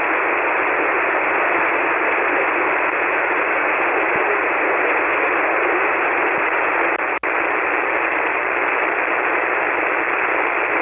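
Steady hiss of an amateur radio receiver's audio on an empty 7.188 MHz (40-metre) SSB channel, the static narrowed to the voice passband. It cuts out for an instant about seven seconds in.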